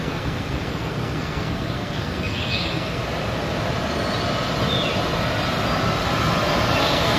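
Steady low rumble and rushing hiss from riding a moving chairlift, slowly getting louder, with a few short high bird chirps about three, five and seven seconds in.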